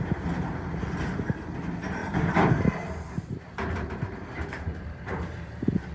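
Hydraulic elevator doors sliding shut, ending in a loud thud about two seconds in, over a steady low hum. A short knock follows near the end as the car gets ready to rise.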